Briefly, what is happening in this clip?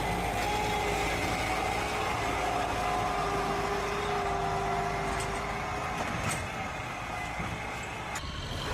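Kubota tractor diesel engines running under heavy load as they work a tree stump, with the engine revving up and down. Scattered knocks and cracks come from the disc plough cutting through soil and roots.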